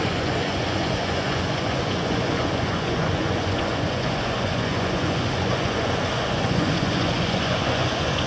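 Steady rushing hiss of splashing water, as from the lake's spray fountain, with no breaks or changes.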